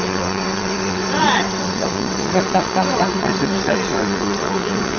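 A steady low hum, with faint distant voices now and then.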